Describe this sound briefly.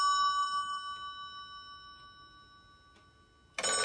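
Bell ringer of a black rotary Western Electric 500 desk telephone ringing on an incoming call.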